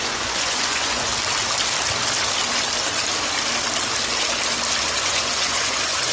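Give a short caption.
Shallow woodland brook running over a stony bed.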